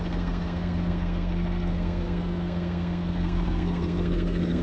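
Shuttle bus engine idling, a steady low hum with a low rumble underneath.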